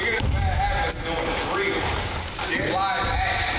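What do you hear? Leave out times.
Basketballs bouncing on a gym court during practice, amid players' and coaches' voices.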